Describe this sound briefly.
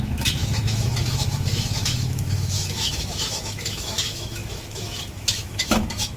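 Metal spatula clinking and scraping on a flat iron tawa as layered parathas are flipped, over a low rumble of passing traffic.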